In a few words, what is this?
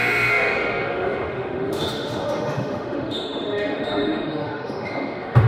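buzzer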